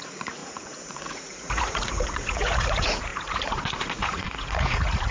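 River water splashing and sloshing, starting suddenly about one and a half seconds in, with a low rumble and a few sharp clicks.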